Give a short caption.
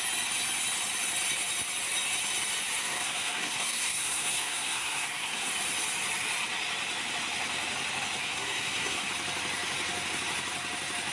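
Band sawmill's engine running steadily with the blade turning but not cutting wood.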